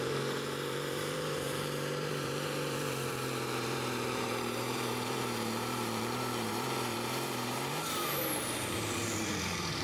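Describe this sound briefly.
Case 970 pulling tractor's diesel engine running hard under full load while pulling a weight-transfer sled.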